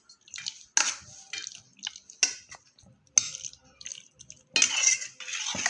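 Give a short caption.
A metal spoon stirring marinated chicken pieces and raw egg in a stainless steel bowl: irregular scrapes and clinks of spoon on steel.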